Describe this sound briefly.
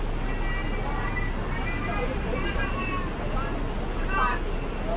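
Busy city sidewalk: passers-by talking as they walk past, over a low steady hum.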